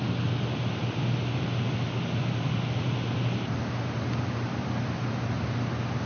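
Steady rushing of water below a dam, with a low steady hum underneath; the higher hiss eases a little just past halfway.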